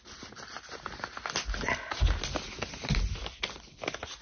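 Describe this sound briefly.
Envelope rustling and crinkling as stickers are tugged at and worked out of it by hand.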